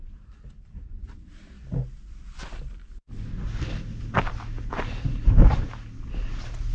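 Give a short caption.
Footsteps and scuffs of a hiker scrambling over rock and loose talus.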